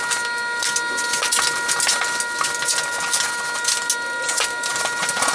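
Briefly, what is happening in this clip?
A small hand roller spreading beads of polyurethane glue over a flat panel, making light irregular clicks and ticks, with a faint steady whine underneath.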